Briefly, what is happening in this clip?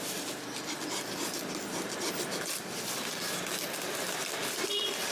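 Foam-wrapped parcel being cut and pulled open: rubbing, scratching and crinkling of the foam sheet and packing tape, with a few sharp clicks.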